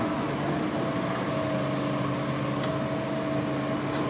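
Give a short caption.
Hitachi Zaxis 200-5G excavator's diesel engine and hydraulics running under load with a steady whine, while the bucket scrapes and knocks on broken rock.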